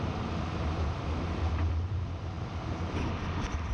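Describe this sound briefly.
John Deere 4440 tractor's six-cylinder turbo-diesel running steadily under load while pulling a planter, a loud even drone.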